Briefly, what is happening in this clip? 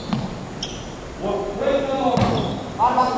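Basketball bouncing on a wooden gym floor a few times as the shooter readies a free throw, the knocks echoing in a large hall, with voices calling out.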